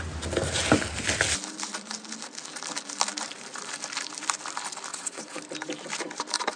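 Fluffy slime squished and stretched by hand, giving a stream of small sticky crackles and pops that come thicker in the second half.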